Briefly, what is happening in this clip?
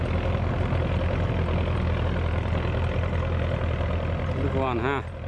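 Belarus 1025 tractor's turbocharged diesel running steadily under load as it pulls a tillage implement through dry soil.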